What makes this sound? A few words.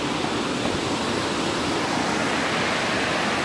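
waterfall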